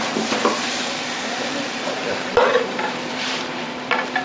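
Pan of cotechino sausage, escarole and beans sizzling on a gas burner while a metal spoon stirs it. A loud sharp knock comes a bit over two and a half seconds in. Near the end a few lighter clicks sound as the spoon scrapes the food from the pan onto a glass plate.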